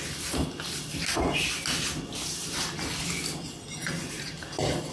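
A few faint metal clicks and knocks, three sharp ones, from a stainless-steel hand-press lemon squeezer being worked to squeeze lemon juice over a glass dish.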